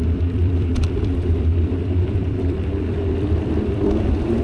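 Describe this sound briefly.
Steady low rumble of riding a bicycle on asphalt, picked up by an action camera's microphone: wind buffeting the mic mixed with tyre noise on the road surface.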